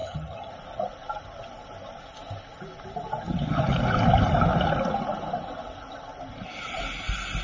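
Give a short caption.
Scuba diver breathing through a regulator underwater.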